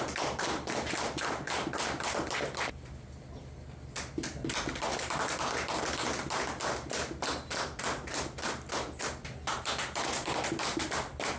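A small group clapping hands in a steady rhythm, about three to four claps a second, stopping for about a second some two and a half seconds in and then starting again.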